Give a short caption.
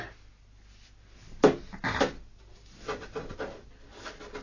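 Scattered rustling and knocking handling noise from a camera moving against a cloth surface.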